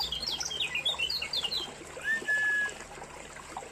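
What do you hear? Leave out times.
Kecial kuning, a Lombok yellow white-eye, chattering in busy, noisy bursts of fast high call notes.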